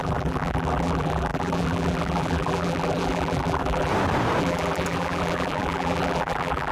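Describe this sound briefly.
MZ 301 motorcycle riding at highway speed: steady engine and wind noise, with wind on the microphone.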